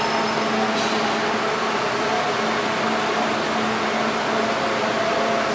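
Steady hum and whirr of a Kintetsu 21000-series Urban Liner Plus electric train standing at the platform, its onboard equipment and fans running, with a few steady tones in the hum.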